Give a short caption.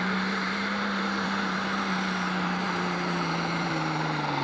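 Pro Stock pulling tractor's turbocharged diesel engine running at full power under load, pulling the sled. Its pitch sags slowly as the pull goes on.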